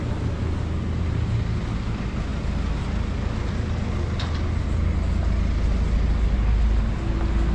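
City street traffic noise: a steady low rumble of passing cars, swelling somewhat in the second half.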